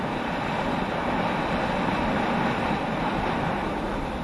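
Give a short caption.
Steady scraping hiss of sliding downhill over packed snow, with wind on the microphone.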